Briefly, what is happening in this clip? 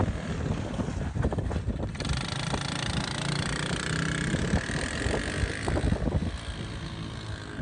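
Tao Tao T-Force 110cc youth ATV's small engine running as the quad is ridden, its pitch rising and falling as the rider speeds up and slows. The sound jumps suddenly a few times.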